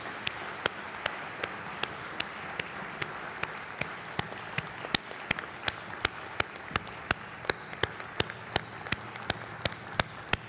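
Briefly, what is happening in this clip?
Audience applauding, a dense even clapping.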